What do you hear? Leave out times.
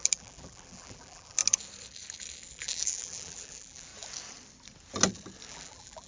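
Fishing tackle being handled in a metal boat: a spinning reel being worked and gear clicking and knocking against the hull.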